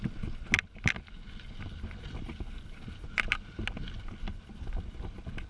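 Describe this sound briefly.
Mountain bike descending a dirt trail at speed: a steady rush of tyre and wind noise with frequent rattling knocks and clatters from the bike and chain as it rolls over rocks and bumps.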